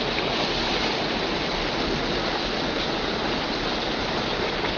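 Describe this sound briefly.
Water pouring steadily through a concrete canal sluice gate: a constant, even rushing.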